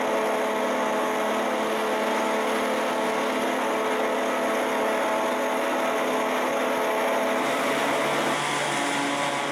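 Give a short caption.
Stoneslinger truck running its slinger conveyor as it throws sand: a steady engine and machine hum at constant speed over a broad rushing noise.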